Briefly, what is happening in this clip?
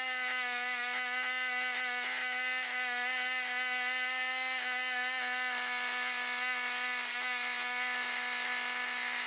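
The electric motor of a Lionel 1065 toy train locomotive, held in the hand and running off the transformer with its wheels spinning free: a steady whirring hum.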